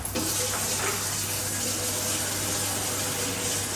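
Water running steadily from a kitchen tap into the sink and down the drain, a continuous hiss that starts just after the beginning.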